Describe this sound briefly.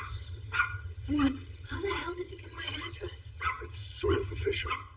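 Small dog yipping and whining in a quick run of short, pitch-bending calls, over a steady low hum.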